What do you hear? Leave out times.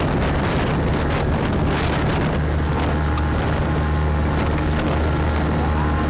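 Small motorboat's engine running steadily at high speed, loud and unchanging, with water rushing past the hull.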